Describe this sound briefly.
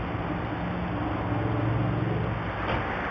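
Car engine running and pulling away, growing louder as the car comes closer.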